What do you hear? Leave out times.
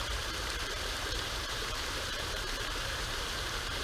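Dandelion-style fountain: water jets spraying out in a dome and falling back into the basin, a steady, even rush of splashing water.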